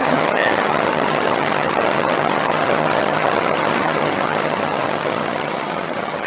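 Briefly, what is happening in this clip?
Rushing mountain creek.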